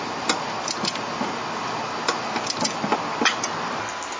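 Irregular metallic clicks and knocks of hands and a tool working among the exhaust header, pipes and O2 sensor wiring in a car's engine bay, over a steady background hiss.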